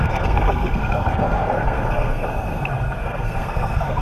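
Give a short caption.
Scuba divers breathing underwater through regulators.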